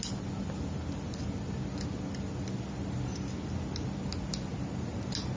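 Cutter blade scraping thin burrs off the trimmed tip of a plastic Mini 4WD propeller shaft gear: faint, scattered short scrapes and ticks, about seven in all, over a faint low steady hum.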